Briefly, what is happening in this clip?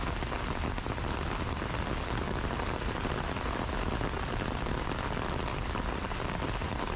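Heavy rain falling steadily on paving, grass and trees, a dense unbroken hiss.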